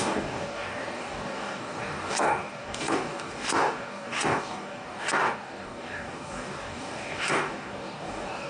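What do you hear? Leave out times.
Kitchen knife chopping carrots on a wooden cutting board: about eight separate cuts at an uneven pace.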